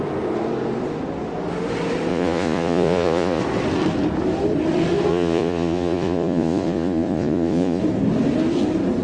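Several dirt-track racing trucks' engines running hard together, their pitches weaving up and down as the drivers accelerate and lift.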